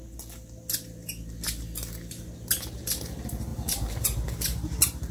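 Irregular sharp clicks and taps over a low rumble; the rumble grows louder in the second half and cuts off suddenly near the end.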